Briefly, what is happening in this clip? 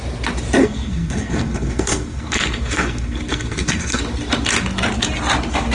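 Irregular light clicks and taps, as of hermit crab shells and fingers knocking against plastic while a crab is picked out of its enclosure.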